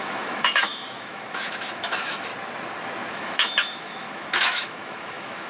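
Metal spoon clinking and scraping against a stainless steel mixing bowl: a few sharp clinks about a second apart, some with a brief metallic ring.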